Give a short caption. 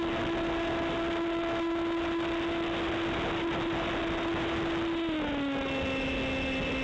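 Electric motor and propeller of an F-27Q Stryker flying wing, heard from the camera on board.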